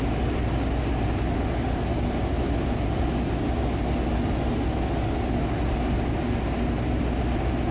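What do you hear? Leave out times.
Steady low machinery drone with a few constant low hums, running unchanged throughout.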